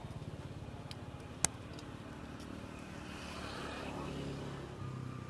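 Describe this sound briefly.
A steady low engine rumble with a fine regular pulse.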